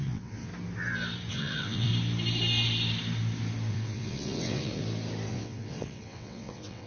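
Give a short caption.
Crows cawing in short bursts, a few calls at a time in three groups, over a steady low drone like a running engine.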